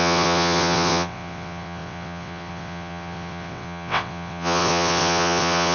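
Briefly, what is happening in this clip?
Wood-Mizer LT15 WIDE band sawmill running, its band blade crosscutting through an upright red cedar log to slice off a round cookie: a steady engine hum under the hiss of the blade in the wood.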